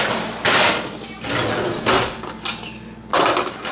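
Kitchen clatter: sharp knocks of a cutting board and other kitchen things being pulled out and handled. There are four hits over a few seconds, the last two close together.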